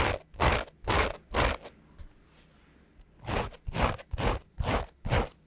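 Heavyweight 20 oz broken-twill big-slub Japanese selvedge denim being scratched in a scratch-sound test, scratchy with a deep bass. Two runs of about four or five rasping strokes, about two a second, with a short pause between them.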